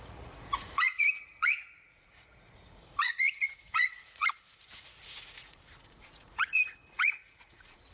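A small dog yipping and whining, with high-pitched short yelps in three quick bursts of three or four, straining on its leash.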